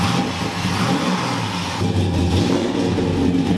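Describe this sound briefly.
Chevrolet Chevelle SS's V8 engine, just started off a jump pack, revved over and over, its pitch rising and falling with each blip.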